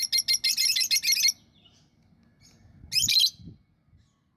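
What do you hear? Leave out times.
Budgerigars chattering in repeated bursts of fast, trilled notes.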